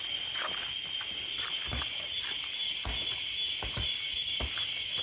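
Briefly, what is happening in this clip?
A steady high-pitched insect chorus of two even buzzing pitches, with the scattered thuds and twig snaps of people's footsteps climbing a leaf-littered trail.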